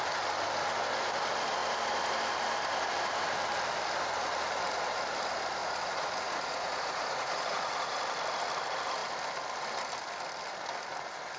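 BMW F800GS motorcycle riding on a loose gravel road: a steady rush of wind and tyre noise over the engine, getting gradually quieter as the bike slows. A couple of sharp clicks near the end.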